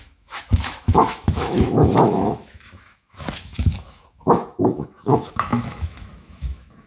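Puppy barking and growling in a run of short bursts, with a longer growling stretch about one to two seconds in, at a plastic bottle.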